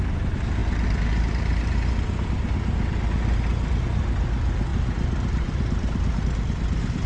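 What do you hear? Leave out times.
Engines of several vintage tractors running steadily as a procession of old Massey Ferguson and Fordson tractors drives by.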